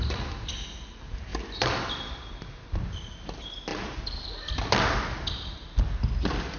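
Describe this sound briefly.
Squash rally: the hard rubber ball is struck by rackets and smacks off the walls in a run of irregular sharp hits, while court shoes give short squeaks on the floor. The whole rally is fairly faint.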